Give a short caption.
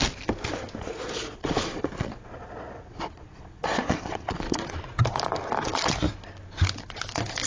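Hands tearing open a sealed Topps High Tek baseball card box and handling its cardboard and wrapping: irregular tearing, crinkling and light knocks.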